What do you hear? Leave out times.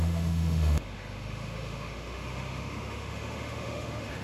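Heavy diesel construction machinery running.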